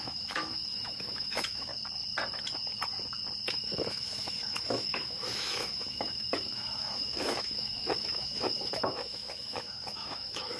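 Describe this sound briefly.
Night insects chirring steadily, with scattered clicks of chopsticks and wooden spoons on a griddle and eating sounds.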